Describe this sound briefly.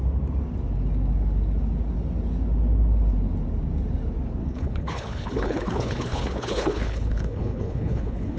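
A steady low rumble.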